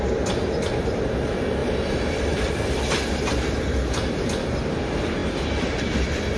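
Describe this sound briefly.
Passenger coaches of a passing electric-hauled train rolling by at close range, a steady rolling noise with repeated sharp clicks from the wheels on the rails.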